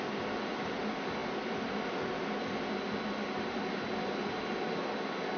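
Steady machinery noise in a workshop, an even fan-like whir with a faint high steady whine, unchanging throughout.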